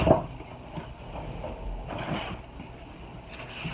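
Rummaging sounds: a light knock near the start, then faint rustling and a few small clicks as a cardboard box is picked up and handled.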